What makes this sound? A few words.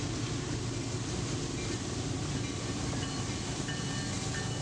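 freight train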